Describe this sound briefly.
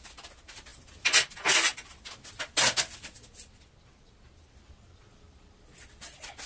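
Short scratchy scraping strokes at irregular intervals, some sharp and loud: a black marking line being drawn along a ruler on a large ceramic wall tile to mark the cut-out around a window.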